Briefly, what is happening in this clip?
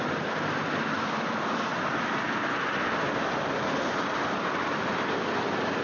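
Shallow river water running over stones, a steady rushing.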